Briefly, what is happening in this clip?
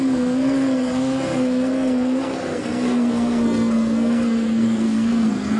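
Chevrolet Silverado HD's Duramax diesel V8 held at high revs under full load while pulling a weight-transfer sled: a loud, steady drone that wavers slightly.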